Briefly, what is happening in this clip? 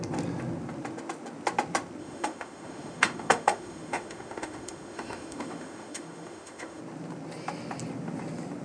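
Long screwdriver turning CPU-cooler mounting screws down through the aluminium fin stack: scattered light metallic clicks and ticks.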